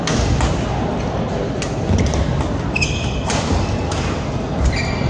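Badminton rally: sharp racket hits on the shuttlecock at irregular spacing, roughly a second apart, with thudding footfalls and short shoe squeaks on the court mat.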